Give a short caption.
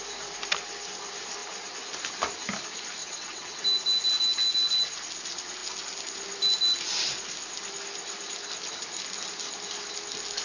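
Portable electric infrared cooktop being switched on.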